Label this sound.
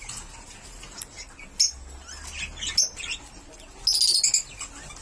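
parrot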